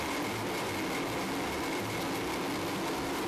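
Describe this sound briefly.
Electric mixer grinder running at full speed, its steel jar grinding whole spices and cashews into a fine paste, with a steady high whine over a loud rushing noise.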